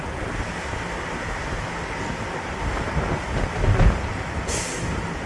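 Ferry docking in a stiff breeze: a steady rushing rumble of wind and ship machinery, with a low thump about three and a half seconds in and a brief high hiss just after.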